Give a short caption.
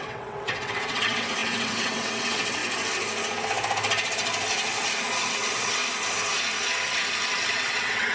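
A wood lathe runs steadily while a turning tool cuts into a spinning ash bowl blank, roughing out its outside: two long stretches of loud hissing cutting.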